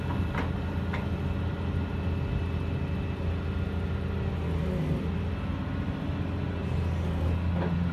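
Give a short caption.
Caterpillar 330CL excavator's C-9 six-cylinder diesel engine idling steadily with a deep, even hum.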